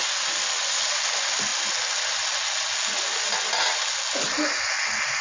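Onion and tomato masala sizzling steadily in a kadai over a gas flame while it is turned with a perforated metal spatula. The tomatoes are being cooked down until they break apart.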